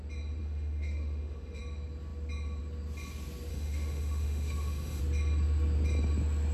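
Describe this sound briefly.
Long Island Rail Road diesel locomotive hauling bilevel coaches approaching and pulling into the station.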